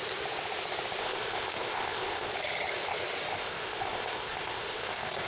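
Sleeping Labrador's soft, faint breathing, swelling about every three seconds, with a few light clicks.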